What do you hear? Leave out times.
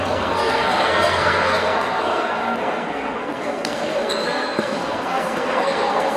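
Echoing sports-hall din of a futsal match: indistinct voices of players and spectators, with occasional sharp knocks of the ball being kicked on the indoor court.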